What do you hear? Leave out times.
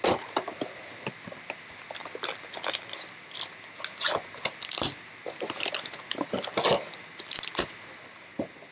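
Handling of a cardboard hobby box and foil-wrapped trading card packs: scattered crinkles, taps and clicks.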